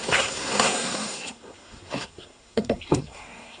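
Handling noise as a wooden handrail section and tools are moved on a plywood floor: about a second and a half of rustling and scraping, then three sharp knocks and clicks.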